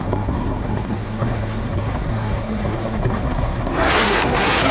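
Boat engine running at a steady, even hum under rushing wind and water noise. About four seconds in, a louder gust of wind buffets the microphone.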